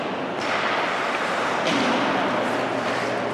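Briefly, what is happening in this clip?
Ice hockey play in an indoor rink: the puck and sticks knocking.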